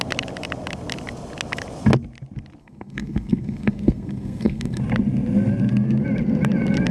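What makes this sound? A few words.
rain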